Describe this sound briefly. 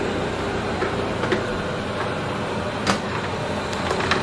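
Shark robot vacuum running: a steady motor hum with a few light clicks.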